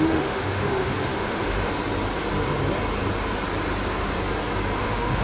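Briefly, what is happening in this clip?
Steady, even background hiss of a barbershop's room tone, with no distinct events.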